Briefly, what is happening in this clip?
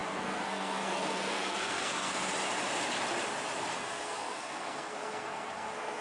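Intercity bus's diesel engine running past up close, with a whining tone that slowly rises in pitch as the noise builds.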